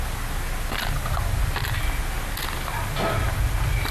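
A few faint, sharp clicks at irregular intervals: a desi hen's beak pecking at a leaf and the dirt.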